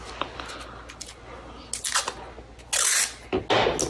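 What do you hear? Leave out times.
Washi tape being pulled off its roll, torn and smoothed onto planner paper: a series of short rips, rustles and taps.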